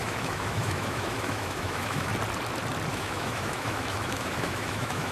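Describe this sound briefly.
Steady rushing of running water, even and unbroken.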